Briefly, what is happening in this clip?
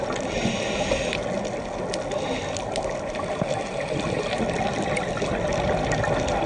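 Underwater scuba-dive ambience.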